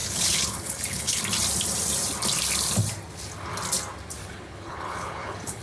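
Kitchen tap running onto a cloth being rinsed in a stainless steel sink. About halfway through there is a sharp knock, and the flow thins to quieter splashing.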